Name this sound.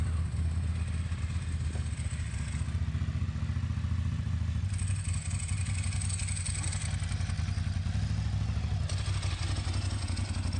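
motorcycle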